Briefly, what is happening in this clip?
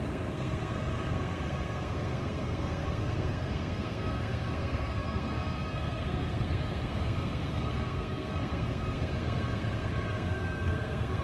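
Crane truck engine running steadily to drive the hydraulics while the National 9125A telescopic crane's boom is raised, with a steady whine over the engine's rumble.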